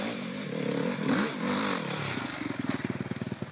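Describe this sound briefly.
Dirt bike engine revving hard as it climbs a steep hill, its pitch rising and falling.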